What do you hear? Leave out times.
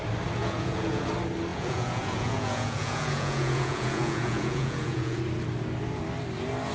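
Several IMCA SportMod dirt-track race cars running laps, their V8 engines droning together, the sound swelling and fading as cars come past.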